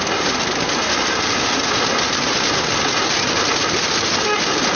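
Lesli 'Red Blink' ground firework fountain burning: a steady spraying hiss with many small crackles running through it.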